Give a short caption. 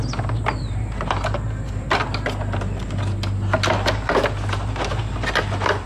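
Hand tools clicking and knocking on metal parts at irregular intervals, over a steady low hum.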